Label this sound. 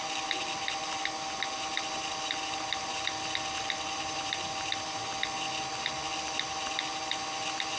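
phone keyboard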